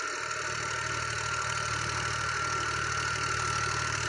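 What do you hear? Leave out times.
Massey Ferguson tractor's diesel engine running under load while it pulls a rotavator through the soil.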